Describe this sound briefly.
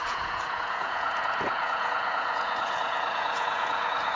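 Radio-controlled scale Peterbilt logging truck driving, a steady mechanical whine from its drive running throughout, with a constant tone underneath and a few light clicks.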